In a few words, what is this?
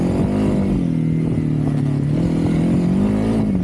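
motorcycle engine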